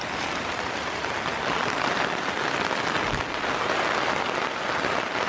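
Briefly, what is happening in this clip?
Heavy rain pouring down onto grass and a camp tarp.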